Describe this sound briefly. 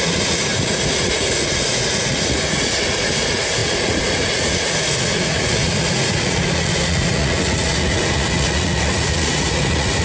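Jet airliner engines.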